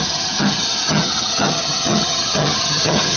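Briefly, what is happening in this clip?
BR Standard Class 7 'Britannia' two-cylinder steam locomotive working past under power.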